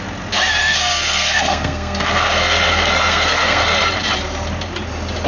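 Crawler forwarder's engine running steadily while its loader crane works, with two loud stretches of creaking, scraping noise, one from about half a second in and a longer one from about two seconds in, as logs held in the grapple rub against each other.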